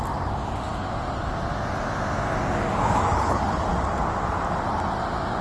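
Busy road traffic: cars passing in a steady wash of noise, swelling a little about two and a half seconds in.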